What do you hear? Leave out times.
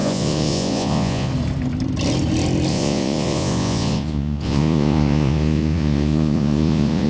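Historic rally cars taking a snowy hairpin one after another, their engines revving up and down repeatedly through the gears.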